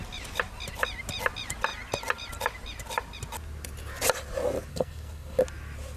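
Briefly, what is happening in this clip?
A knife slicing onion on a wooden chopping board, with a wooden pestle pounding garlic and ginger into paste in a clay mortar.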